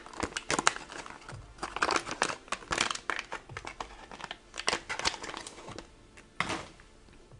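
Foil-lined MRE pouch crinkling as it is peeled open and the filled French toast is slid out: a dense run of sharp crackles that stops about six and a half seconds in.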